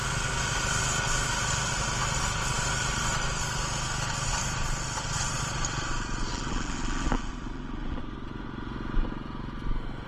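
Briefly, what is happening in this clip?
A paint-striping rig's small gas engine running steadily.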